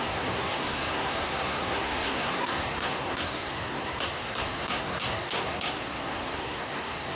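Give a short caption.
Hammer blows on a chisel cutting through the burnt copper windings of a three-phase electric motor's stator, to strip the old coil for rewinding.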